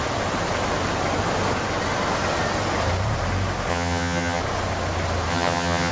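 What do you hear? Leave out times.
Heavy ocean surf breaking close by: a steady, loud roar of noise.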